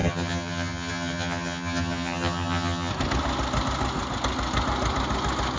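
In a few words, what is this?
tractor engine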